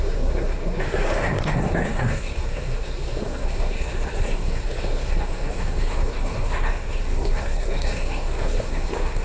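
Aquarium water trickling and splashing steadily over a low hum, with a brief louder knock-and-splash about one and a half seconds in.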